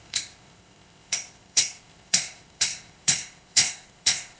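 Small hammer tapping a wrist pin into the piston of a Motobecane AV7 moped engine, metal on metal: two taps, a short pause, then a steady run of about nine light taps, two a second.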